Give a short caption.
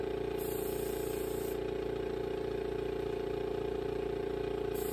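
Air compressor running with a steady hum, with hissing bursts from an air spray gun spraying surfacer primer; the hiss starts and stops several times.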